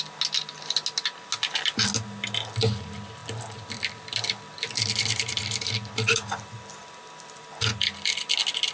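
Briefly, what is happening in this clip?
Small screws being driven into a plastic baby-monitor camera housing with a precision screwdriver. This comes as about four bursts of rapid fine ticking, with scattered clicks and knocks from the plastic cover and camera body being handled.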